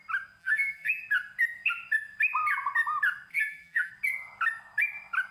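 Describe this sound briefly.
Yellow-vented bulbul singing.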